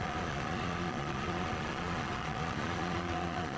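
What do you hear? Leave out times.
DE15 diesel-hydraulic locomotive running steadily as the train creeps through a shunting move.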